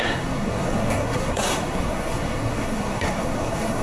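Knife cutting and separating raw lamb liver on a baking tray, with a few sharp clicks as the blade or the meat knocks the tray, the loudest about one and a half seconds in. A low steady hum runs underneath.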